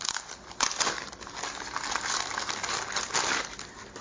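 Thin clear plastic bag crinkling in irregular rustles as it is pulled off a small plastic stand.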